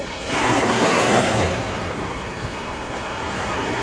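A steady rushing hiss with no rhythm or pitch, coming in just after a voice trails off at the start.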